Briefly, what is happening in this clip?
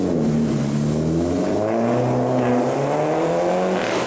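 Street traffic noise, a steady rushing hiss with passing cars.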